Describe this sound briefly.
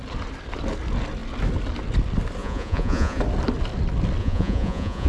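Rockrider XC 900 mountain bike being ridden along forest singletrack. Wind rumbles on the GoPro microphone over the rattle and tyre noise of the bike on the trail.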